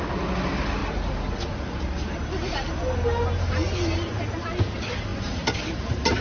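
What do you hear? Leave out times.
Street-stall ambience: a steady low rumble of traffic and background voices, with scattered sharp clicks and clatters of metal utensils and dishes as noodles are mixed in a metal pan and plated.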